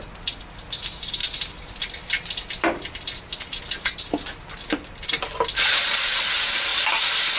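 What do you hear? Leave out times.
A spoon clicking and scraping in a glass jar.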